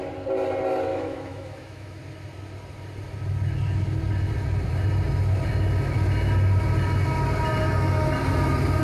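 A diesel locomotive's air horn sounds a chord of several tones, ending about one and a half seconds in. From about three and a half seconds in, the deep rumble of the CSX freight locomotive's engine builds and holds loud as it approaches and draws alongside, with a faint steady whine above it.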